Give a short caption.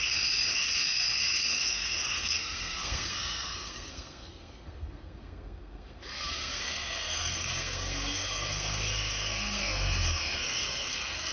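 Angle grinder running against the metal housing of a Yaskawa SGMG-44A2A AC servo motor, a steady high-pitched grinding whine.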